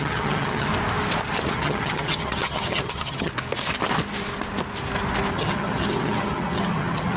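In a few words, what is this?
plastic bag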